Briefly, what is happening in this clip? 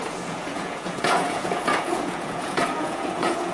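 Wooden-bodied teak railway coaches rolling slowly past behind a steam locomotive: the wheels click over the rail joints at irregular intervals, often in close pairs, with a few brief faint squeals. Steam hiss fades away in the first moments.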